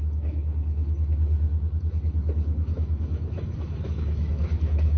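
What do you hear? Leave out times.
Huron Eastern diesel locomotives pass with a deep engine rumble.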